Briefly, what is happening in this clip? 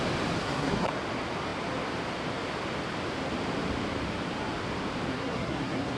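Ocean surf.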